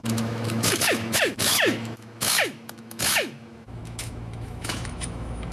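An air-powered wrench run in a string of short bursts on bolts at the front of a three-cylinder engine near the water pump. Each burst ends in a falling whine as the tool spins down. A low steady hum follows in the second half.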